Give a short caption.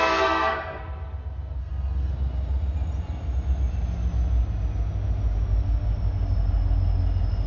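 Diesel locomotive horn on NYS&W SD70M-2 4066 sounding three blasts.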